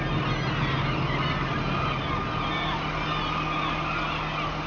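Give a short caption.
Roll-off truck's diesel engine running steadily with a steady high whine.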